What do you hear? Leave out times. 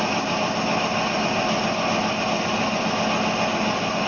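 CNC machine cutting grooves into a creper/shredder roller, its electric-motor-driven cutting head running steadily: an unchanging machine sound with several constant tones over a hiss.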